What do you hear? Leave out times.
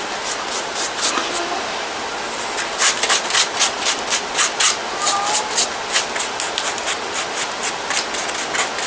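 Paste brush dabbing and stroking over paper strips on a paper mache form.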